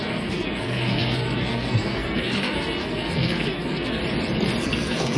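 Water running steadily from a kitchen tap.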